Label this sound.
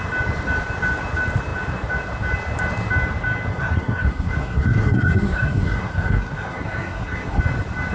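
crossing bell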